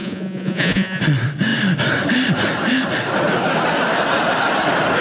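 A man chuckling into a microphone while a large audience laughs along; the crowd's laughter swells after about three seconds.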